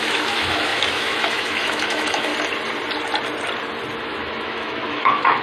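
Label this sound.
frying food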